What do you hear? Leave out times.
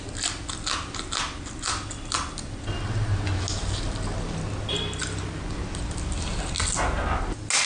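A person eating: chewing with crisp, crunchy bites.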